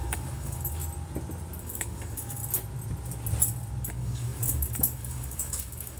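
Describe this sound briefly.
Irregular sharp clicks and light jingling, scattered unevenly, over a steady low hum.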